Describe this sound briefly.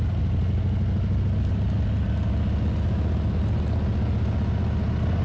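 Motorcycle engine running steadily while riding, loud, with a deep low steady note and rushing noise above it.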